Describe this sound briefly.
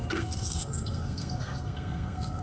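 Outdoor background with a steady low rumble, broken by a few short knocks and rustles.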